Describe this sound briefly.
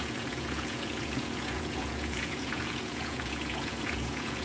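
Hot oil sizzling and crackling steadily around whole fish frying in a pan, over a steady low hum.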